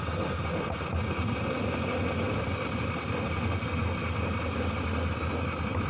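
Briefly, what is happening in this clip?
Model train running along the track, a steady rolling rumble and motor hum picked up up close from a car in the train and muffled by the camera's waterproof case.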